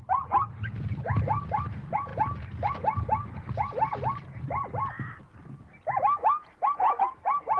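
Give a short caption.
Zebra braying.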